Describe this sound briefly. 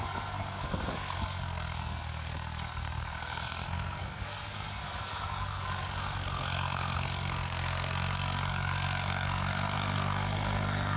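New Holland tractor's diesel engine running steadily under load while pulling a 15-tine cultivator through the soil.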